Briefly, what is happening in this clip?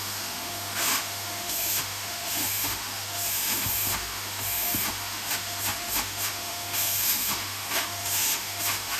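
Canister vacuum cleaner running steadily, a wavering motor whine over a constant hiss, with frequent short rustles and knocks as the hose end is moved over denim jeans and feet.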